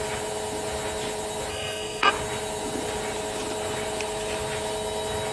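A steady electrical hum with a couple of fixed tones, broken by one sharp click about two seconds in.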